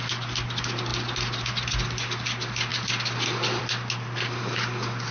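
Black plastic top handle being twisted onto a stainless steel toilet brush handle tube: a run of small, quick, irregular clicks and scrapes from the parts turning together, over a faint steady low hum.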